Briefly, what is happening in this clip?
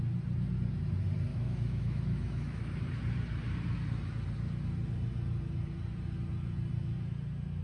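An engine idling steadily, a low even rumble.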